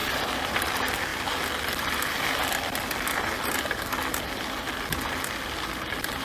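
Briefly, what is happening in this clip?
Mountain bike rolling along a dirt track: steady tyre noise on the loose surface with constant small rattles and clicks from the bike.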